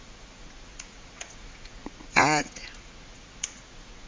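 A few separate keystroke clicks on a computer keyboard as code is typed, spaced irregularly, with a short voiced hesitation sound about two and a half seconds in.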